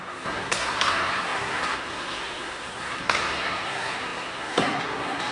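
Ice hockey play in an echoing rink: three sharp cracks of sticks and puck, about half a second in, midway and near the end, the last ringing out in the arena, over a steady rink hum.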